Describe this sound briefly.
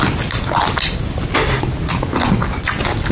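Close-up eating sounds of a person eating chicken, rice and egg by hand: steady chewing and wet mouth clicks.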